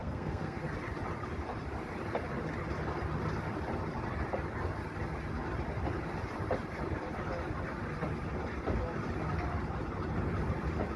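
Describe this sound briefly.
Volk's Electric Railway electric car running along its track: a steady rumble of wheels on rail.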